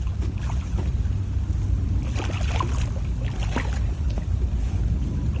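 Wind buffeting the microphone as a steady low rumble, with a few faint rustles and ticks around the middle.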